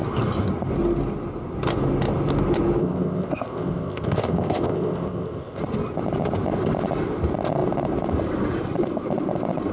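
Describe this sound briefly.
A car driving, its engine and road noise heard from inside the cabin, with frequent short clicks and crackles over the steady rumble.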